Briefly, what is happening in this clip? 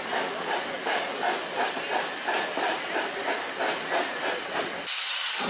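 Steam locomotive letting off hissing steam.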